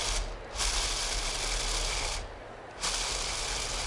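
Food processor with its blade attachment pulsing pumpkin seeds, dates and cinnamon, grinding them toward a coarse crumb. It runs in pulses of about one and a half to two seconds, cut by short pauses about half a second in and again past the two-second mark.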